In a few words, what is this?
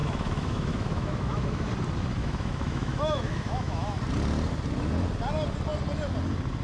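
motorcycle engine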